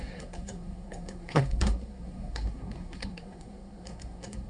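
Computer keyboard keys clicking irregularly, with one louder knock about one and a half seconds in, over a faint steady low hum.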